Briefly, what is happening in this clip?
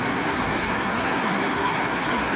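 Hyundai Robex 1300W wheeled excavator's diesel engine running steadily while the machine digs into a sand pile with its bucket.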